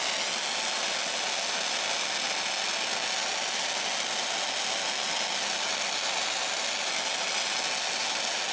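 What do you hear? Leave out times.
Steady hiss of a handheld gas torch's blue flame, heating a copper ring terminal on heavy-gauge battery cable to flow solder into the joint.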